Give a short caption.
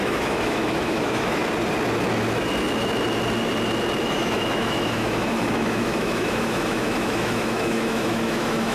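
Steady loud rumble and wheel screech of New York City subway trains in an underground station.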